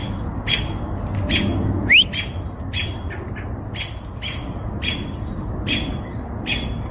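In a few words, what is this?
robin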